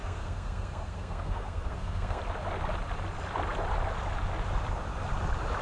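Outdoor ambience on a wet sand flat: a low wind rumble on the microphone, with a dense, fine crackling that grows louder after about two seconds.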